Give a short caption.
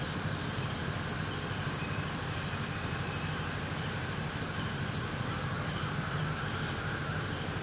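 Steady, unbroken high-pitched trilling of a cricket chorus.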